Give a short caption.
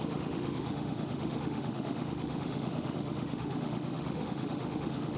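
Boat engine running steadily, an even, unchanging drone.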